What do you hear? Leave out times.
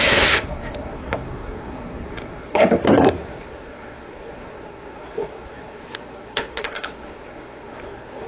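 Cordless drill driving out screws from a plastic foot-massager housing in several short runs.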